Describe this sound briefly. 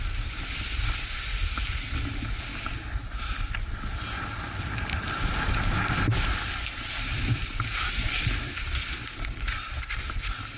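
Skis scraping and hissing over chopped mogul snow.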